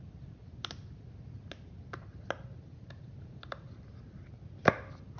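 Silicone push-pop bubble fidget toy being pressed by fingers, giving about seven irregular sharp pops, the loudest a little over four and a half seconds in.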